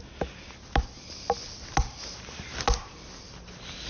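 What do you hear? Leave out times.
Small pieces of pine firewood being chopped for a twig stove: a series of sharp, irregular knocks of a blade striking wood.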